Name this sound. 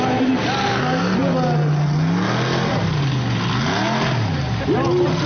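combine harvester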